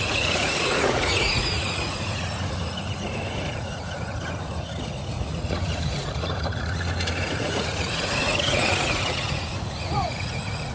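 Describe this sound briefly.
Redcat Volcano EPX 1/10-scale electric RC monster truck's motor and drivetrain whining as it drives, the high whine rising and falling in pitch with several surges of throttle.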